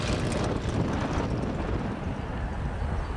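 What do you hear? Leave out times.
Boeing Stearman biplane's radial engine and propeller running steadily as the aircraft rolls and taxis on the runway.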